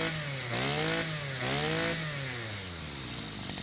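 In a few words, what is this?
brush cutter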